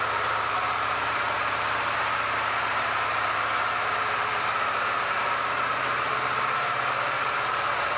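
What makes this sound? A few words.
motorcycle engine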